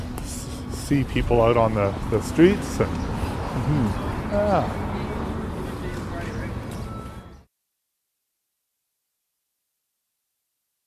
Through telling and sharing stories about the East Village, the project gives space to experiences and histories that are not adequately recognized.
4 April, 17:12